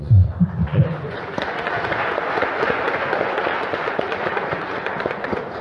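Audience applauding. It starts about half a second in after a few spoken words and tails off near the end.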